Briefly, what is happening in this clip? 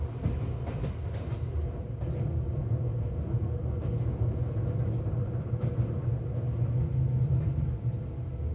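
Seibu 4000 series electric train running, heard from inside the car: a steady rumble of wheels on rail with a faint motor hum that drifts in pitch.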